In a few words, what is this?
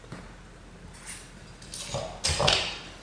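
tape measure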